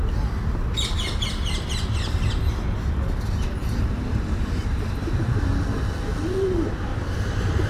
Plantage Middenlaan, Amsterdam, Netherlands - Pigeon cooing alongside the waterfront
A male pigeon cooing en courting a female, near the Hortusbrug in Amsterdam. Recorded in a Binaural format with two DPA 4061.
17 March 2018, 11:17